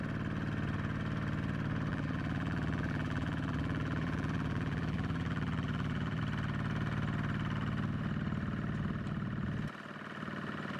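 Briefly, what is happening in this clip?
Kubota ZT155 single-cylinder diesel engine of a two-wheel power tiller running steadily as it pulls a loaded trailer through sticky mud.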